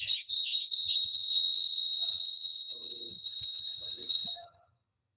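A loud, steady high-pitched whistling tone on one pitch, held for about four seconds and cutting off abruptly, with faint voices underneath.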